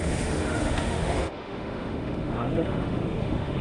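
Wind buffeting the microphone of a camera on a moving bicycle, with a steady low rumble of road and traffic noise. A high hiss cuts off suddenly about one and a half seconds in, leaving the lower rumble.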